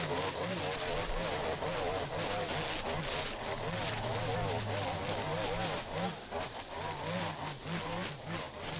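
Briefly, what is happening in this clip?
Gas string trimmer running at high revs, a steady engine whine with its nylon line whipping through dry grass. It drops out briefly a few times.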